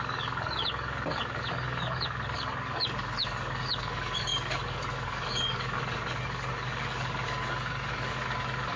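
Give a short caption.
Kuliglig hand tractor engine running steadily at an even pitch while it works the field.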